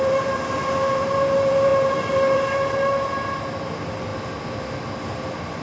Here is a recording of a tannery factory during the drying process of the skins. Some worker talking in the background